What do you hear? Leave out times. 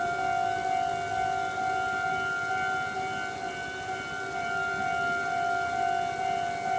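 Japanese railway level-crossing warning bell ringing steadily.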